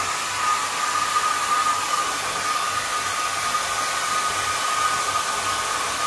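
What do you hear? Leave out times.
Handheld hair dryer blowing: a steady rush of air with a high whine.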